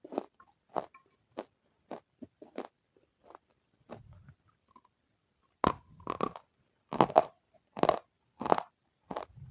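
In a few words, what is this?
chewing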